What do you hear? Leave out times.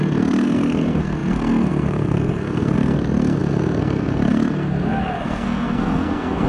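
Wind buffeting the microphone of a fast-moving electric scooter, over the steady running note of a moped's small engine, its pitch rising and falling a little.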